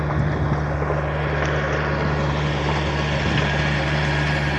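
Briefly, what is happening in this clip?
Farm tractor's diesel engine running steadily under load while it drives a rotary bed-forming tiller through the soil.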